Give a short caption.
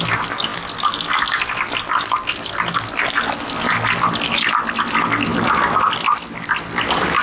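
Hot oil sizzling around a whole kendai fish deep-frying, a dense, steady crackle.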